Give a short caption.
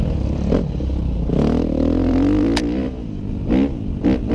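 Dirt bike engine heard from on the bike, revving up and down again and again as the throttle is worked through the gears.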